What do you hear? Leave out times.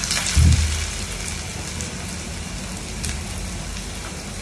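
Potato patties (aloo tikki) shallow-frying in hot oil in a pan: a steady sizzle with small crackles.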